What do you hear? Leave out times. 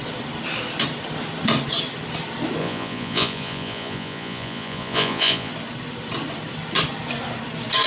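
Irregular light clicks and metallic clinks of perforated metal cable tray and hand tools being handled and tapped on a workbench and vise during marking out.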